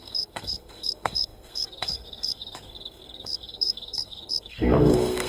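Crickets chirping in a steady rhythm, about three chirps a second. About four and a half seconds in they cut off abruptly as a loud, low, pitched rumble swells up and fades away.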